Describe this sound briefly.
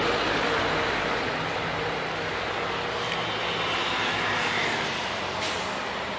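Steady motor-vehicle noise: an engine running with a faint held tone under a general traffic hum.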